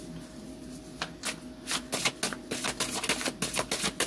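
A tarot deck being shuffled by hand: a run of quick papery snaps that starts about a second in and comes faster toward the end.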